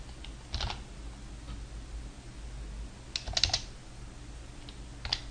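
A few faint computer keyboard keystrokes, irregularly spaced, with a short run of several taps past the middle, as a word is typed.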